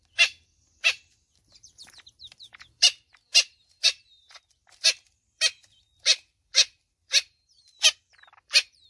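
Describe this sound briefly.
Natal spurfowl pecking seed from a plastic bottle feeder.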